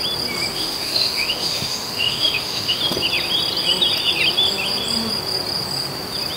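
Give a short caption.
Meadow ambience.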